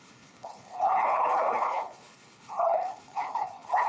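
A person's breathy, whispery voice: a long breath sound lasting about a second, then a few short breathy bursts that run into whispered speech.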